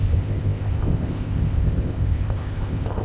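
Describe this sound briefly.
Wind rumbling and buffeting on the microphone over steady road and vehicle noise while travelling along a road. The rumble is loud and even, with no separate events.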